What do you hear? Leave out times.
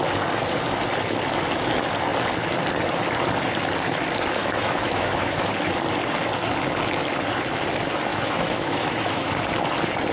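Lala clams in sambal sauce cooking in a wok: a steady bubbling sizzle with small crackles throughout.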